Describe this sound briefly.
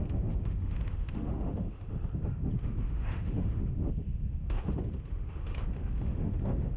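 Mountain bike descending a gravel and dirt trail: tyres rolling over the loose surface with frequent knocks and rattles from the bike over bumps, under a steady rumble of wind on the action camera's microphone.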